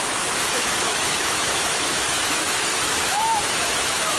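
Waterfall pouring into a pool, a steady rushing. About three and a half seconds in, a short call rises and falls over it.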